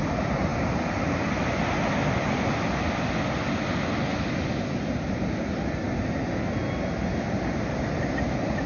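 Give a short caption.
Steady roar of ocean surf breaking on a sandy beach, mixed with low wind rumble on the microphone.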